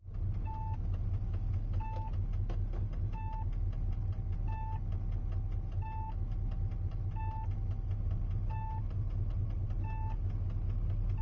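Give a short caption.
Heard from inside the driver's cab, a BB 67000-family diesel locomotive's engine runs steadily with a deep rumble during shunting.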